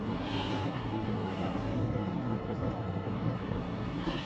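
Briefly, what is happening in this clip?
Road traffic heard while driving through town: a steady bed of engine and tyre noise, with other vehicles swelling past.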